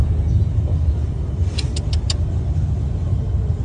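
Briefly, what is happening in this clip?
Low, steady rumble of a vehicle engine running.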